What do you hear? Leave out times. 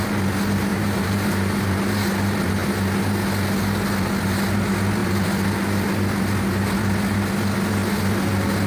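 Pilot boat under way at speed: its engines drone steadily with a regular pulsing beat, over water rushing past the hull and wind noise.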